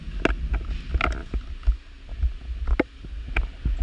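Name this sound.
camera handling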